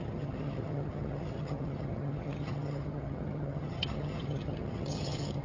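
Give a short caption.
Steady rushing outdoor background noise.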